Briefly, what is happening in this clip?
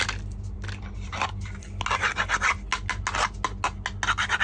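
Small plastic toy kitchen pieces being handled: many sharp clicks and taps, with stretches of scratchy rubbing.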